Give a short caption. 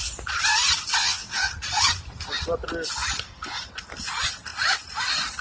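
Electric motor and gears of a 1/10 scale RC rock crawler whining in short rising bursts with the throttle, while its tyres churn and splash through shallow muddy water.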